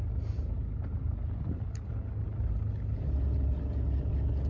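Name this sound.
boat engine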